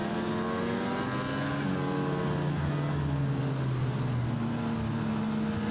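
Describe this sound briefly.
Snowmobile engine running under way on a trail, its pitch rising and falling several times as the throttle is opened and eased.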